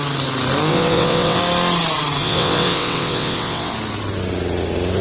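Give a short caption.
Petrol-powered pole hedge trimmer running.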